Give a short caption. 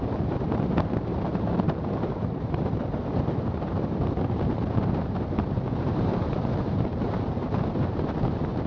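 Wind rushing over the microphone together with the steady road noise of a car driving at about 47–49 km/h, unbroken throughout.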